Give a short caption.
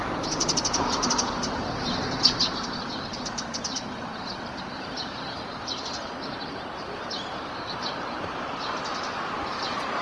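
Small wild birds chirping and calling over and over, high-pitched, over a steady outdoor background.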